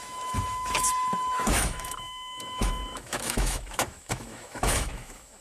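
Several dull thumps and rustles inside a pickup truck's cab as the camera is handled and moved around, with a steady high-pitched tone that stops about three seconds in.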